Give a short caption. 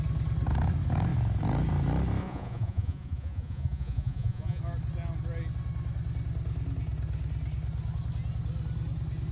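2008 Harley-Davidson Electra Glide Classic's Twin Cam 96 V-twin idling steadily through Rinehart slip-on mufflers.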